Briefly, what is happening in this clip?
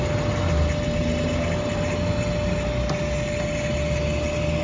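Fuel-injector test bench running at 3 bar: its pump and a Honda XRE 190 Keihin injector spray test fluid into a graduated cylinder, giving a steady hiss with a constant mid-pitched whine.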